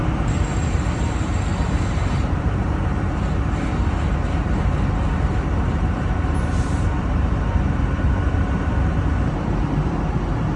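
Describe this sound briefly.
Heavy diesel engine running steadily at constant speed, its sound shifting a few times.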